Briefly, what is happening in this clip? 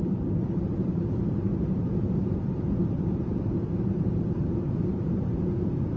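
Steady cabin drone of a Boeing 737-900 airliner in flight: its CFM56 jet engines and the rush of air over the fuselage, a low, even roar with a steady hum under it.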